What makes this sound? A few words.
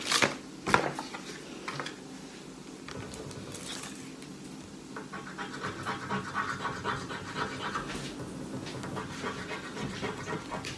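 scratch-off ticket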